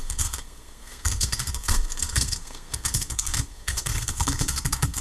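Typing on a computer keyboard: quick runs of key clicks with short pauses, and one louder keystroke about one and a half seconds in.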